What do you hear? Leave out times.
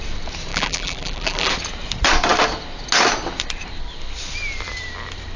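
Small cut firewood blocks clacking against one another and a woven plastic sack rustling as the wood is pulled out and laid on a campfire grill, with several sharp wooden knocks.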